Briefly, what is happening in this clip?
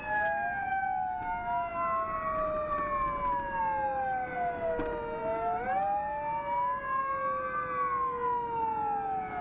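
Renault GBA fire engine's siren sounding on an emergency run.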